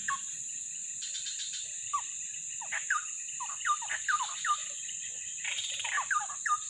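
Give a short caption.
Birds calling over a steady high-pitched insect drone.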